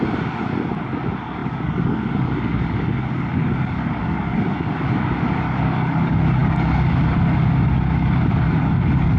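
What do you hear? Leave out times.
Claas Dominator 208 combine harvester working under load in sunflowers: a steady drone of diesel engine and threshing machinery that rises and falls a little.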